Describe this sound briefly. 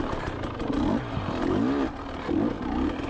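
Dirt bike engine revving up and down in quick, repeated throttle bursts as it picks its way over rocks.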